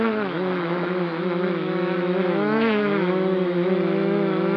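Multirotor drone's motors and propellers humming steadily, several pitches sliding up and down and crossing one another as the rotor speeds change in flight.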